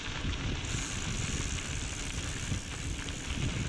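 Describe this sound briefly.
Single-speed mountain bike rolling along a gravel and dirt path: a steady crunch and rumble of tyres on loose ground, mixed with wind buffeting the handlebar-mounted camera's microphone.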